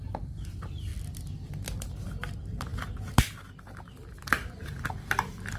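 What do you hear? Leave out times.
Hard plastic clicks, taps and light rustling as an electric gallon water pump is handled and its bottom end worked with the fingers.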